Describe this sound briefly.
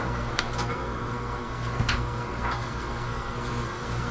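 Steady low hum with a few soft knocks and clicks scattered through it.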